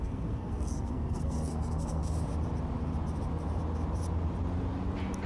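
Outdoor background sound: a steady low rumble, with a flurry of faint, quick high ticks from about a half to four seconds in and a single sharper click near the end.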